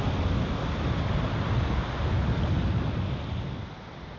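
Sea waves washing onto a sandy beach, with wind rumbling on the microphone; the sound drops noticeably in level about four seconds in.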